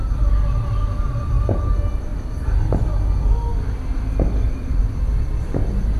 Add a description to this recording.
Small village, Firecrackers and fireworks, lunar New Year, Binaural recordings, Sony PCM D100+ Soundman OKM II